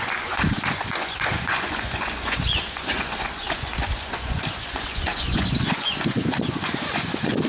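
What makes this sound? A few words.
footsteps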